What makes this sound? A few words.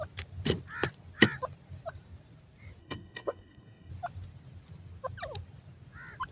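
francolin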